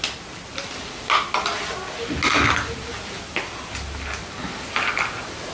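Light, irregular clicks and taps of small plastic bottles, a cap and a plastic jar being handled, the loudest a little under two and a half seconds in.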